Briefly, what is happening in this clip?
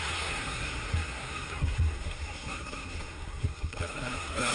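Dirt bike engine revving up and down as it is ridden.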